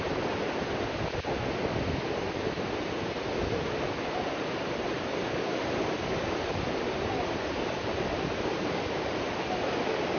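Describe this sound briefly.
Ocean surf breaking on a sandy beach: a steady, unbroken wash of waves.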